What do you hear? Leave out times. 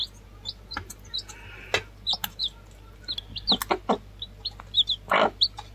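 Newly hatched chicks peeping: many short, high, hooked chirps one after another. Mixed in are sharp pecking taps at the feed dish and a few short, louder clucks from the mother hen.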